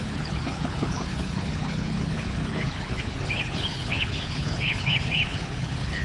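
A small bird chirping, a run of short high chirps in the second half, the last few in quick succession, over a steady low motor hum.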